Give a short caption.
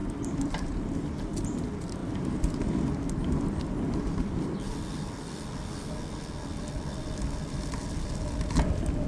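Bicycle rolling along a rough paved alley, heard from a handlebar-mounted camera: a steady low rumble of tyres on pavement and wind on the microphone, with a few sharp clicks and knocks from bumps.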